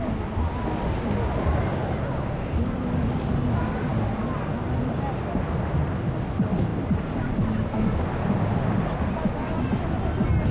Ambient sounds of sea and people and amusements at Herne Bay, Kent, UK in the last week of July 2021. Things were probably a little quieter than usual because of coronavirus even if the official lockdown ended a week or so earlier.
ambient, field-recording, Herne-Bay, Kent, seaside